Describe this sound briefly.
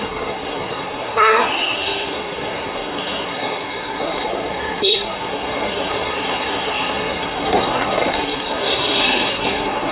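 Motor scooter being ridden along a street: continuous wind and road noise.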